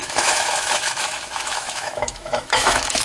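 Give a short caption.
Shishito peppers dropped by the handful into a stainless steel pot of quail eggs and broth, with a disposable plastic glove crinkling: a string of irregular rustles and soft knocks.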